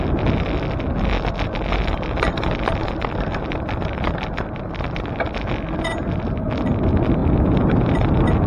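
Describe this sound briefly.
Wind rushing and buffeting on the microphone of a camera on a moving bicycle.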